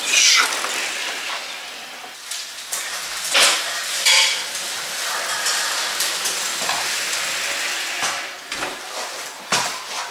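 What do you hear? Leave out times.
Bicycle being ridden over grass and into a shed: tyre noise with a few short bursts of clattering and scraping.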